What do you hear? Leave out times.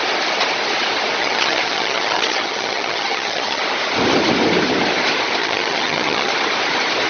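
Heavy rain falling steadily on corrugated metal sheet roofing.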